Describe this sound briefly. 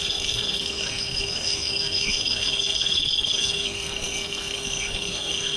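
Crickets calling.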